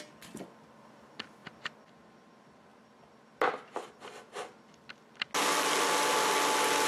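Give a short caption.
Light clatter of sliced onions dropping into a frying pan.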